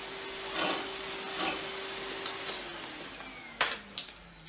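Canister vacuum cleaner running with a steady whine, then switched off about two and a half seconds in, its motor winding down in a falling tone. Two sharp knocks come near the end.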